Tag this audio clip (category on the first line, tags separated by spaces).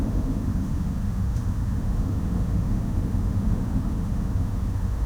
Soundscapes > Nature
soundscape meadow nature natural-soundscape alice-holt-forest raspberry-pi field-recording phenological-recording